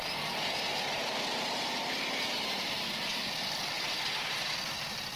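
Motorcycle engine idling steadily with a fast even pulse, quietening near the end.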